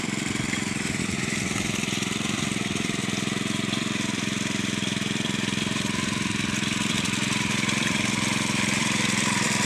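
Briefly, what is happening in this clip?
Walk-behind power tiller's engine running under load as it puddles a flooded paddy field, getting steadily louder as the machine comes close.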